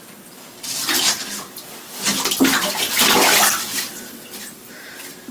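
Baby alligator splashing in a bathtub as it thrashes with a mouse in its jaws: a short burst about half a second in, then a longer, louder burst from about two to three and a half seconds in.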